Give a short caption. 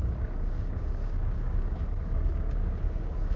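A Mercedes-Benz car's engine and tyre noise heard from inside the cabin while driving: a steady low rumble.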